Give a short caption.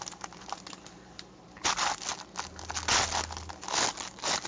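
Foil wrapper being crumpled and torn open by gloved hands.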